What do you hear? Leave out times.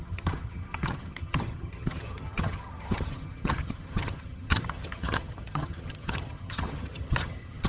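Footsteps of a person walking at a steady pace on a paved footpath, a regular series of short scuffing steps, over a low rumble.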